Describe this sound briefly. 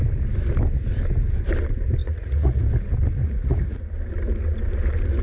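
Wind buffeting the microphone of a camera on a moving mountain bike, a loud, steady, heavy rumble, with scattered short clicks and knocks from the bike rattling over rough ground.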